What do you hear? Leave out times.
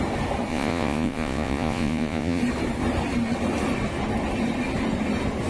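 Two express trains crossing: the rush and clickety-clack of the passing train's coaches on the adjacent track, heard from the open door of the other moving train, over a steady low hum.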